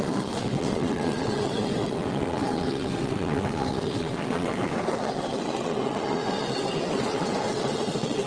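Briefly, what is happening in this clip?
Double-stack intermodal freight train passing close by, its well cars rolling steadily over the rails with a continuous steady squeal from the wheels.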